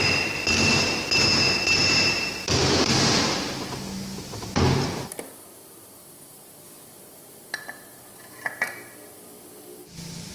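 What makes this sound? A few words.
metal pipe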